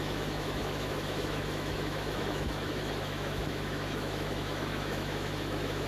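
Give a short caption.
Aquarium pumps and filters running: a steady low hum under a continuous rushing of water.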